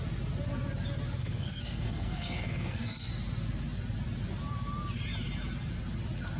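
Tropical forest ambience: a steady high insect drone over a low rumble, with short bird chirps a handful of times.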